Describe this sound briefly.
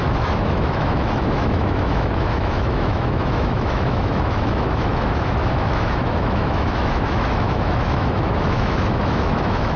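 Wind buffeting the onboard camera's microphone on the Horonuku land yacht at about 200 km/h, a loud, steady rush of noise.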